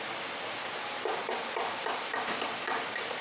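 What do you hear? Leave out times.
Cleaver chopping cooked pork offal on a wooden cutting board.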